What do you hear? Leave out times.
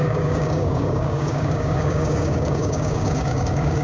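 Race car engines running at speed on the circuit as several cars go by in turn, a loud, continuous engine noise.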